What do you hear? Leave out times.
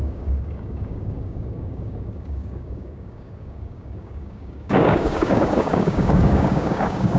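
A low rumble.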